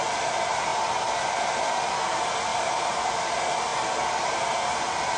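Handheld hair dryer blowing steadily: an even rush of air with a faint motor whine.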